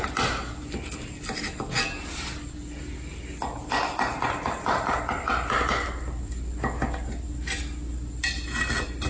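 A kitchen knife cutting through baked cornbread in a cast iron skillet, its blade tapping and scraping on the pan's bottom. Scattered sharp clicks, with a quick run of them near the middle.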